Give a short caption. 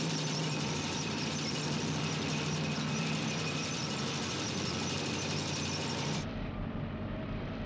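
Film soundtrack of a column of tanks and military vehicles driving on dirt roads: steady engine and track noise with a low drone.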